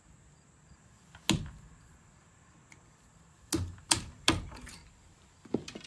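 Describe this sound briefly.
Gunshots cracking across an outdoor range.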